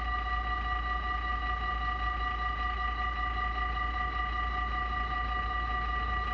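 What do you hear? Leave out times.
Dutch level-crossing warning bells ringing continuously at a fast, steady rate, sounding for an approaching train while the barriers lower.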